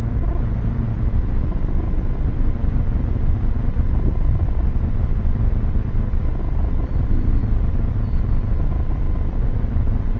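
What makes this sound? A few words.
bird attack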